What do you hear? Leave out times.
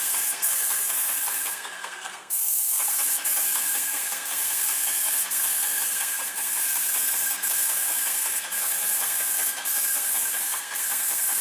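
Airless paint sprayer spraying wall paint.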